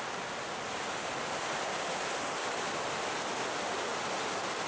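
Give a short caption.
Ocean surf breaking, heard as a steady, even wash of noise.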